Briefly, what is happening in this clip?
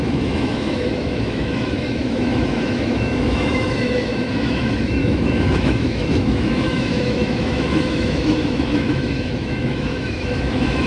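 BNSF intermodal freight cars rolling past at close range: a continuous steady rumble of steel wheels on rail, with several steady high tones ringing above it.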